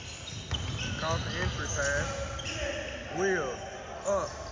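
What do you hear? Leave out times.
Basketball being dribbled and bouncing on a hardwood gym court during live play, with indistinct voices of players calling out, echoing in the hall.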